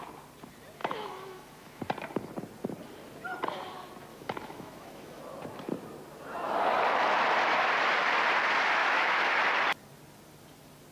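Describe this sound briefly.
Tennis rally on a grass court: a string of sharp racket-on-ball hits and bounces.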